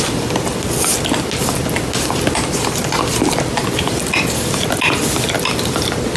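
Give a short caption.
Shetland sheepdog nibbling a small treat from a person's fingers: faint, irregular crunchy clicks of chewing.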